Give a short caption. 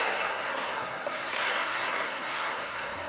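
Ice hockey play: skates scraping and carving on the ice, with sharp knocks of stick and puck.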